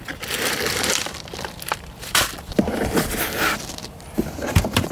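Plastic zip-top bag and its contents crinkling and rustling as they are pulled out of a car's door pocket, with a few sharp knocks against the door's hard plastic trim, about two seconds in and twice near the end.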